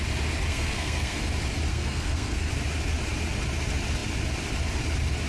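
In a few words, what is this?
train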